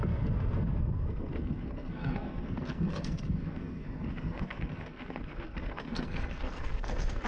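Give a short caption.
Mountain bike riding down a dirt singletrack, with wind buffeting the camera microphone in heavy gusts and sharp clicks and rattles from the bike over bumps and tyres on the trail.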